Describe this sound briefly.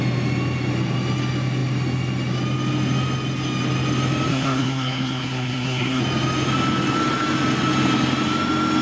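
Diesel engines of a motor grader and Sakai road rollers running steadily as they work, their pitch drifting a little up and down.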